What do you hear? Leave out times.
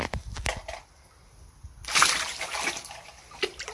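Trout splashing and sloshing at the water surface as they rush up to snatch floating feed pellets, in irregular bursts of several splashes each with short quieter gaps between.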